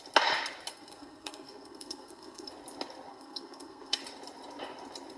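Wood fire crackling quietly, with irregular sharp pops and clicks. The loudest pop comes about half a second in.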